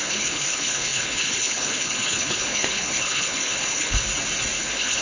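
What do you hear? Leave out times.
Bathroom tap running steadily into the sink, a smooth hiss of water for cool face-splashing before a shave.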